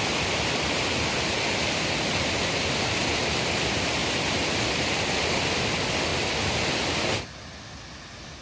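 Waterfall rushing steadily and loudly. About seven seconds in it cuts off abruptly to a much quieter, duller rush.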